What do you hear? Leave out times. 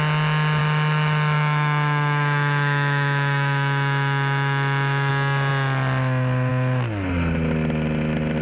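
DLE 20 single-cylinder two-stroke gasoline engine with a canister muffler, turning an APC 16x8 propeller on an RC aerobatic plane in flight, heard from a camera bolted under the fuselage. It runs steadily at high throttle.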